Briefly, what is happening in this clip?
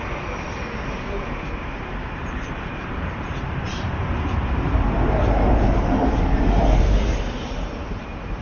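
Street traffic: cars and buses passing close by on a city road.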